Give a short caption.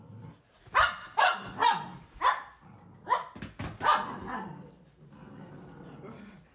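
Cavalier King Charles spaniels barking excitedly in quick bursts of several barks, with short pauses between: play barking, the dogs worked up by a peekaboo game.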